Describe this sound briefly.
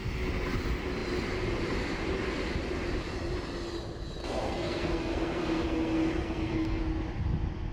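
A 485-series electric limited-express train passing at speed, its steel wheels running loudly over the rails, with a steady whine.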